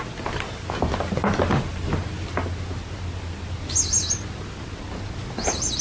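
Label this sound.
chirping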